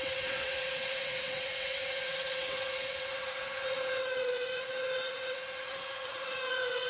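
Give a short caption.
Dremel rotary tool on a flexible shaft running at high speed with a steady whine, its carving bit grinding into soft, stringy pine in repeated passes; the pitch sags a little and a scratchy grinding rises each time the bit bites.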